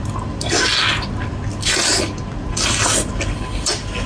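Wet eating sounds from lobster meat soaked in dipping sauce: three loud slurps about a second apart, then a few sharp wet mouth clicks near the end.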